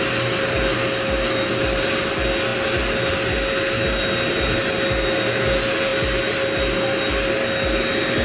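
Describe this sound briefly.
JK-8 1000 W handheld vacuum cleaner switched on.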